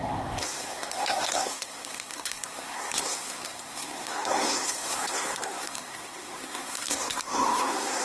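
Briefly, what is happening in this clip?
Plastic clicks and knocks from a laptop's case parts being pried off and handled.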